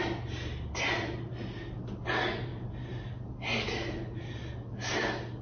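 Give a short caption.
A woman breathing hard from exertion during a core workout.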